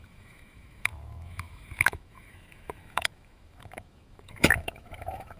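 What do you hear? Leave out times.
Muffled underwater sound heard through a GoPro's waterproof housing: a low rush of water from the diver's movement, broken by sharp, irregular clicks and knocks.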